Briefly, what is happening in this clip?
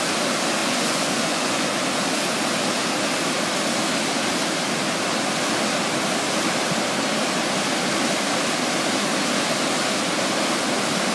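Steady rush of Shell Creek's waterfall running in high flow, an even wash of falling water that does not change.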